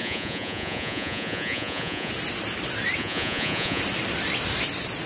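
Chorus of cicadas singing in a steady, high, shrill drone. Underneath it, a short rising chirp repeats about every second and a half.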